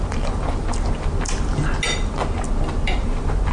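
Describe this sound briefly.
A person chewing and biting mouthfuls of Thai squid salad, heard close through a lapel microphone, with scattered short clicks of fork and spoon on the plate and a few louder knocks.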